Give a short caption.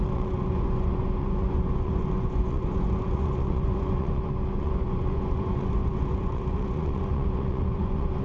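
Audi S1's turbocharged 2.0 TFSI four-cylinder pulling steadily in sixth gear near top speed, about 230 to 240 km/h, heard inside the cabin with a steady engine drone and heavy road and wind noise.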